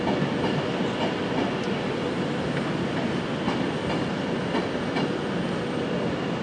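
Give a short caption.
Class 390 Pendolino electric train moving slowly through the station, a steady rolling hum with clickety-clack from the wheels.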